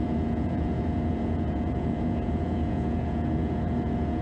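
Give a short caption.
Airbus A320 jet engines heard from inside the cabin, over the wing, during the climb after takeoff: a steady rumble and rushing roar with a few steady hums, one of them pulsing slowly.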